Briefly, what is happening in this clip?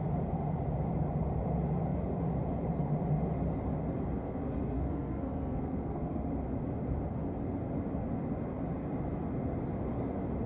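Elizabeth line Class 345 train running, heard from inside the carriage: a steady rumble with a constant hum.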